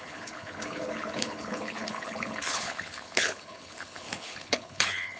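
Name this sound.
wok stirring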